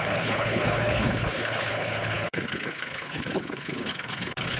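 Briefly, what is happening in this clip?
Compact tractor's diesel engine running under load as it pulls a disc plough through dry rice-field soil, with a few short knocks along the way.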